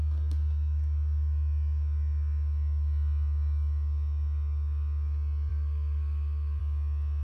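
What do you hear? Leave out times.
Handheld heat press giving a loud, steady low electrical hum while it presses, with a few faint clicks.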